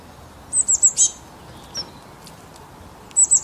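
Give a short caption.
Small songbird calling.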